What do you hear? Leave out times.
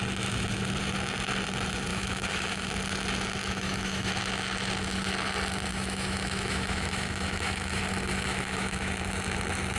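Stick (SMAW) welding arc crackling steadily as an electrode is run vertically up a steel plate onto its backing strip, with a steady hum underneath.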